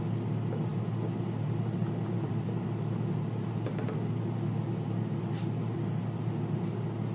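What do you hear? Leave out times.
Steady low mechanical hum of kitchen equipment running.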